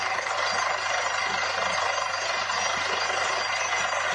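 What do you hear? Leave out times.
Truck-mounted borewell drilling rig drilling into the ground, a steady loud rattling noise over the low hum of its engine.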